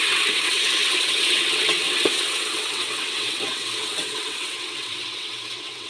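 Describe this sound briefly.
Minced onions sizzling in hot ghee in an aluminium pressure cooker: a loud, even sizzle that slowly dies down, with a few light clicks of the metal ladle.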